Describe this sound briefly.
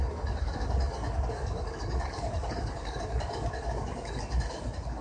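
GE ES44AC diesel locomotive idling at close range, its GEVO V12 engine giving a steady low rumble.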